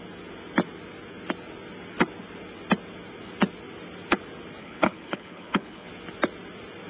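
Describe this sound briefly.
Radio telescope recording of a pulsar played through a loudspeaker.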